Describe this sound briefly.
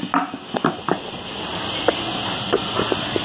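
A cardboard smartphone retail box being opened by hand: the lid is slid off, and the lid and base are set down on a hard stone floor with several sharp taps and knocks, with soft cardboard rubbing and scuffing in between.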